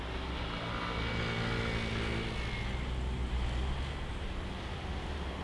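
A car driving past on the street: its engine hum and tyre noise swell to the loudest about two and a half to three and a half seconds in, then fade, and another car is coming up near the end.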